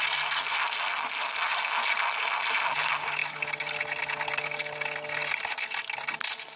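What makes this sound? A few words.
ratchet wrench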